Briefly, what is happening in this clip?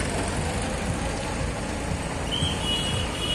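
Diesel engines of tractors and a lorry running as they drive past, a steady rumble throughout.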